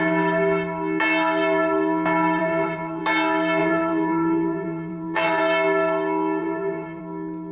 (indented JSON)
{
  "title": "erkrath, kreuzstrasse, st. johannes, mittagsglocken",
  "latitude": "51.22",
  "longitude": "6.91",
  "altitude": "66",
  "timezone": "GMT+1"
}